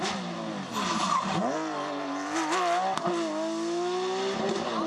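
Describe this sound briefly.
Porsche 911 GT3 rally car's flat-six engine revving hard through gear changes.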